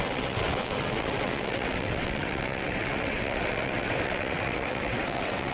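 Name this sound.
ocean waves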